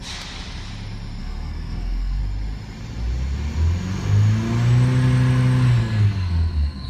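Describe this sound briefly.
Skoda Rapid's 1.4 TSI (CZCA) turbocharged four-cylinder petrol engine heard from the cabin: idling.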